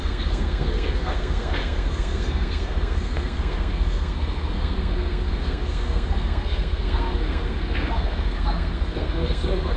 Changhua Station, Changhua City - At the station platform
At the station platform, The train passes by, Station Message Broadcast, Train arrives and leaves